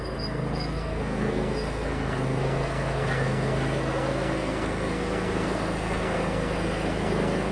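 Small engine of a ride-on mower running steadily, then shut off abruptly near the end.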